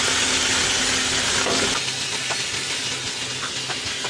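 Beef steak bites sizzling in hot butter in a frying pan, the sizzle easing a little after about two seconds. A couple of light clicks of a utensil against the pan.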